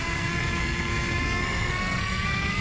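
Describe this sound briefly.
Kyosho USA-1 Nitro monster truck's two-stroke nitro glow engine running hard. Its pitch climbs under throttle and drops sharply several times as the 3-speed transmission changes gear, with steadier, lower-pitched running in between.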